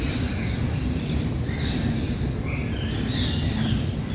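Outdoor ambience: birds chirping intermittently over a steady low background rumble.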